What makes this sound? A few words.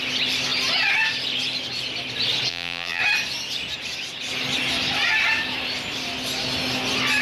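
parrots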